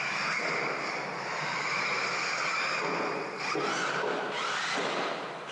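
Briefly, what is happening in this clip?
Radio-controlled stadium truck running on a dirt track: a high motor whine that rises and falls as the throttle is worked, with several short loud surges.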